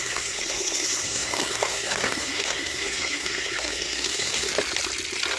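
Water gushing steadily from a hose onto a heap of netted fish, with a few short sharp splats and clicks mixed in.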